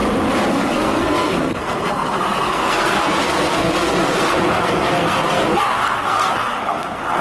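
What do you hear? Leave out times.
Military jet aircraft flying past.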